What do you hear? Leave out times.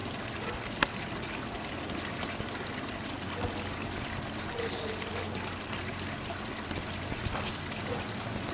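G-scale model trains running on garden track.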